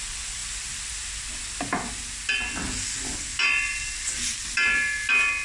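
Prawns sizzling gently in a hot stainless steel pan, dressed with lemon juice, as a wooden spoon stirs them. About four sharp knocks of the spoon against the pan come in the second half, each with a brief metallic ring.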